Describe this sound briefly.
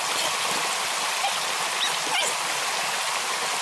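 Creek water running steadily over rocks, with scattered small knocks and clicks.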